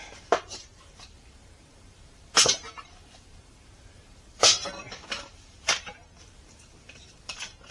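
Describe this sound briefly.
Dry wood cracking and snapping: about half a dozen loud, sharp cracks at irregular intervals, with fainter ticks between them.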